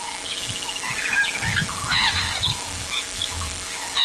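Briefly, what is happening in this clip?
Several wild birds calling and chattering.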